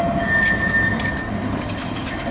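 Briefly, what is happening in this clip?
Alstom Citadis tram passing close by on steel rails, its running gear rumbling.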